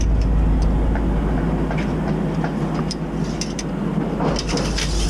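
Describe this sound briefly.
A steady low rumble.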